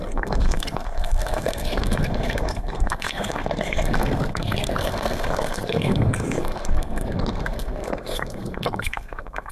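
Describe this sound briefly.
Slime squeezed and kneaded for ASMR.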